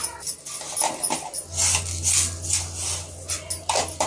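Cumin seeds and asafoetida (hing jeera) crackling and spluttering in hot oil in a kadai, a quick irregular run of small pops, with a low steady hum joining about one and a half seconds in.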